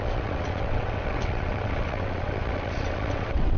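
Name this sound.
tractor engine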